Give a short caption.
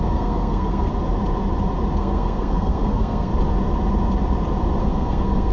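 A car driving slowly, heard from inside the cabin: a steady low engine and road rumble, with scattered small clicks and rattles.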